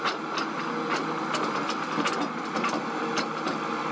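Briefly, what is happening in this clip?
Kobelco SK200 hydraulic excavator's diesel engine running steadily while it digs.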